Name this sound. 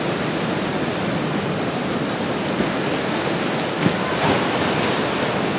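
ocean waves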